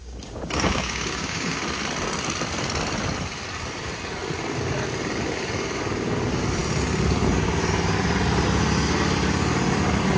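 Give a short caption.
Loud, steady din of construction machinery at a street excavation where an excavator is working.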